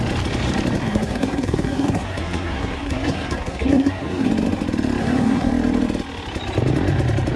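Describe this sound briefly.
Dirt bike engine heard close up from the rider's own bike, revving up and down as it is ridden along a rough trail.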